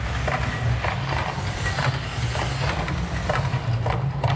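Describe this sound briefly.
Volcano show soundtrack.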